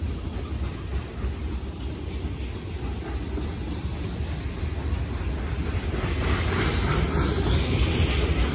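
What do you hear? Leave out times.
Freight cars of a long CSX manifest train, tank cars and covered hoppers, rolling past close by: a steady, loud rumble of steel wheels on the rails.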